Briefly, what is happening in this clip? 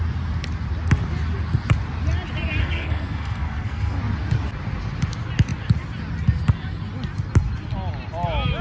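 Volleyball rally on grass: repeated sharp slaps of hands and forearms on the ball.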